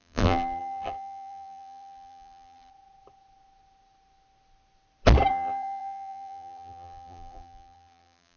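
Two shotgun shots about five seconds apart, heard from a gun-mounted camera, each followed by a steady ringing tone that fades over two to three seconds.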